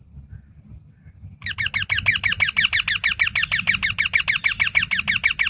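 Young parakeet calling in a rapid, even run of short notes, each falling in pitch, about eight a second, starting a little under two seconds in and lasting about four seconds. A faint low rumble runs underneath.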